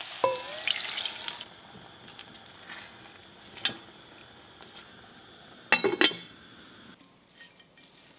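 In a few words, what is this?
frying food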